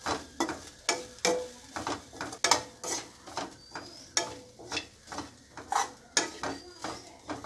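A metal spoon scraping and knocking against a metal pan, about two to three strokes a second, as grated coconut is stirred and roasted in ghee, with a faint sizzle underneath.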